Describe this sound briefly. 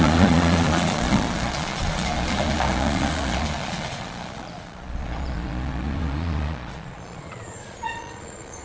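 Diesel garbage trucks working.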